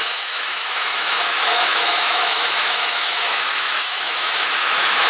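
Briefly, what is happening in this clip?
Wood lathe spinning a cylindrical wooden vessel while a hand-held turning tool hollows out the inside: a steady scraping hiss of the tool cutting wood, with a few faint steady tones running through it.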